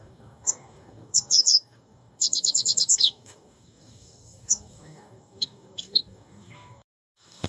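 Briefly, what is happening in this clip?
Himalayan goldfinch singing.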